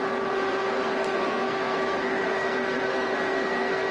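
TIG welding arc on a steel fuselage tube joint: a steady hiss with a constant hum, holding even as the bead is laid.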